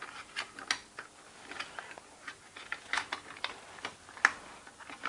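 Scattered light clicks and taps as cables are worked through a monitor arm's cable channel and side latches by hand, with one sharper click near the end.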